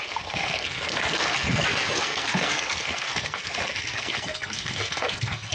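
Water pouring and splashing out of a rubber bucket fish trap into the river as it is emptied over the side of the canoe, loudest about two seconds in.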